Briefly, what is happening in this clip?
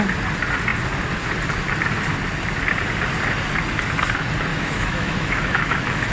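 Steady hiss of supermarket background noise, with faint voices now and then.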